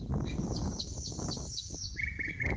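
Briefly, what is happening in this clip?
Songbirds singing throughout in short, repeated high-pitched phrases and trills. A steady rushing noise runs underneath.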